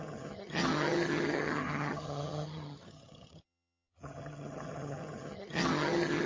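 A bear's roar, heard twice: a low rumble swells into a loud roar about half a second in, then trails off. After a brief silence the same roar comes again, about five and a half seconds in.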